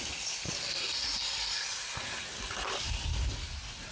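Chicken fillets sizzling in a frying pan: a steady hiss with a couple of brief clicks.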